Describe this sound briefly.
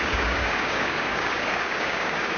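Seated audience applauding: the clapping breaks out suddenly and keeps up at a steady level.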